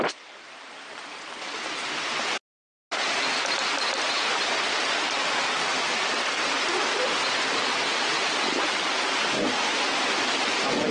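Steady hissing outdoor background noise, even and without a clear pitch. A sharp knock comes just after the start, and the sound cuts out completely for about half a second some two and a half seconds in.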